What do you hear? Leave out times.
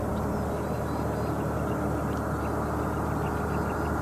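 Distant diesel train engine droning steadily and slowly growing louder as it approaches.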